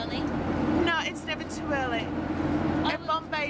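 Steady low drone of an airliner cabin, with people's voices briefly talking over it twice.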